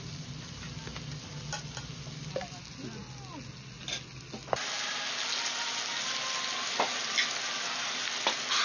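Food sizzling over heat, a steady hiss with scattered pops. A low steady hum runs under it until a cut about four and a half seconds in, after which the sizzle is louder and brighter.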